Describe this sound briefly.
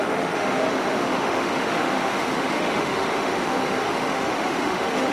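Steady city traffic noise around a double-decker diesel bus idling at a stop.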